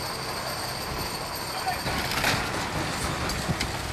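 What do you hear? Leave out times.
Heavy wheel loader's diesel engine running steadily as its chained tyre climbs onto a car.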